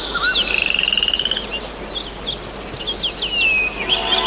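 Frogs calling in rapid trills, each about a second long, with birds giving short rising and falling chirps over them.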